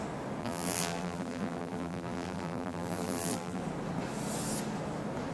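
Chalk drawn across a chalkboard: three short, faint scratchy strokes over quiet room noise.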